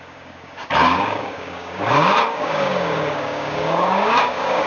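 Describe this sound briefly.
Corvette Grand Sport's 6.2-litre V8 idling and free-revved in a series of blips, each rising quickly in pitch and falling back to idle.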